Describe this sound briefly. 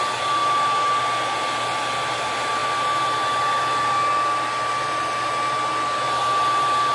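Handheld hair dryer switched on.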